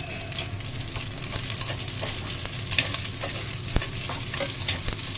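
Rice vermicelli with shrimp and squid frying gently in a speckled nonstick pan while chopsticks stir it, tapping and scraping against the pan, with one sharp tap about four seconds in.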